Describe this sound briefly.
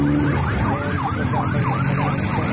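Emergency vehicle siren in a fast yelp.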